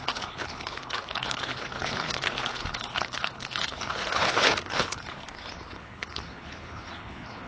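Plastic bag of shiitake grain spawn crinkling and rustling as it is handled and spawn is poured out. The crackling dies down about four and a half seconds in, leaving a few faint clicks.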